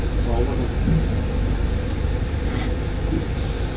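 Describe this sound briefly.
Steady low rumble with a constant faint hum, under quiet, scattered voices speaking in short snatches.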